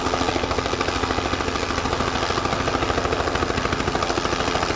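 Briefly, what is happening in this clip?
Light helicopter hovering low and close while carrying a sling load, its rotor chopping in a rapid, steady pulse over the engine's drone.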